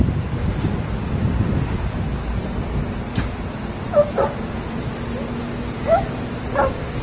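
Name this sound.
animal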